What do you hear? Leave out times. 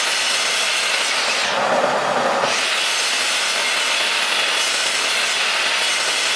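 A few sharp knocks.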